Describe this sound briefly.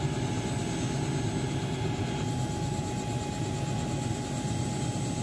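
Robinson R66 helicopter's turbine engine running steadily on the ground: a constant whine over a low rumble.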